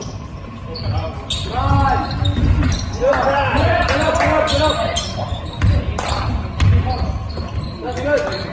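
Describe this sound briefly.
A basketball being dribbled on a sports-hall floor during a game, as irregular thumps that echo around the hall.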